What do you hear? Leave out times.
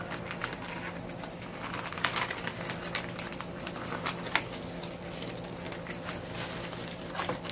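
Crumpled paper crinkling and crackling in irregular bursts as it is pressed and dabbed onto the wet spray-painted surface.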